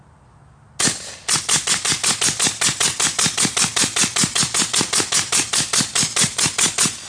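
Sig MCX short-barrelled rifle in .300 Blackout firing Freedom Munitions HUSH 220-grain subsonic rounds through a Sig Sauer SRD762-QD suppressor. One shot about a second in, then after a short pause a rapid string of shots at about five a second for some five seconds, emptying the magazine.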